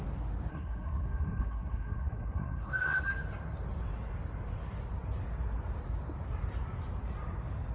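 A kea calls once, a short harsh cry about two and a half seconds in, with another starting at the very end, over a steady low rumble.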